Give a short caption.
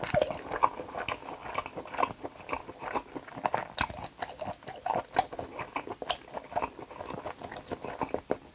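Close-miked chewing of thick smoked pork neck and spicy cold bibim noodles: a steady run of wet smacking and soft clicks, with sharper bites now and then.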